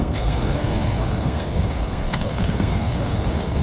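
Aerosol spray-paint can hissing in one long steady spray, starting a moment in.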